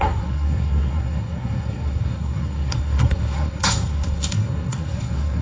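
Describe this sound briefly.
Kitchen knife slicing peeled raw potatoes on a cutting board: irregular sharp knocks of the blade striking the board, some in quick clusters, over a steady low hum.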